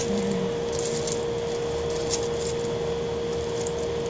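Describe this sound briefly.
Kitchen knife slicing cooked octopus on a plastic-covered chopping board: irregular soft cuts and sharp knocks of the blade on the board, over a steady hum.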